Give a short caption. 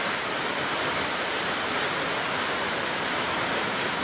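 Heavy monsoon rain pouring onto a street and the puddled road, a steady, even hiss.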